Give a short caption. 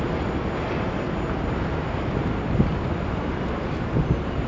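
Airbus A330 jet airliner on final approach, its engines giving a steady rushing noise.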